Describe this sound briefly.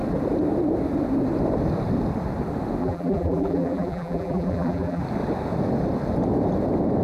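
Wind buffeting the microphone as a loud, steady rumble.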